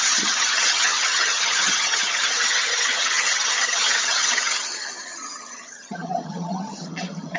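Electric drill fitted with an abrasive disc grinding rust off a steel knife blade, a loud even hiss over the motor's whine. About five seconds in it comes off the metal and spins down with a falling whine, leaving a faint low hum and a few light clicks.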